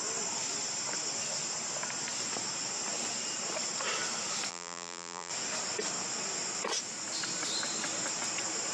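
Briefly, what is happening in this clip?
Steady high-pitched chorus of forest insects.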